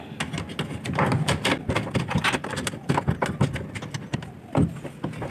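Irregular clicks and light knocks of washing-machine parts being handled and fitted back into place by hand.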